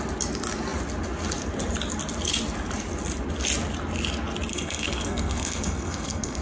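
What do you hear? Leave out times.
Close-up eating sounds: chewing with wet mouth noises, and grilled eggs being cracked against a wooden cutting board and peeled, a run of small sharp clicks and crackles from the shell.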